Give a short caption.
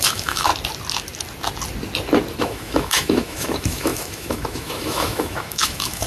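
Chewing and crunching at close range: wet mouth clicks and smacks as a person eats rice and chicken curry by hand, in irregular runs of sharp clicks.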